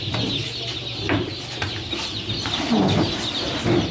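Crowd of caged chickens clucking, with a steady chatter of short high chirps and three louder calls spread through.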